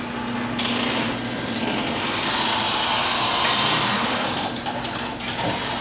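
Sectional garage door being raised by its electric opener: the motor runs steadily while the door panels roll up along their tracks.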